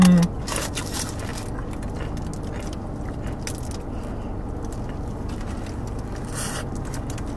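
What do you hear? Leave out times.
Burrito being eaten.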